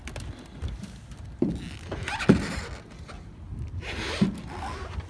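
Footsteps on a Beechcraft Bonanza's wing walk: a few separate heavy thuds about one and a half, two and a half and four seconds in, with rustling hiss between them.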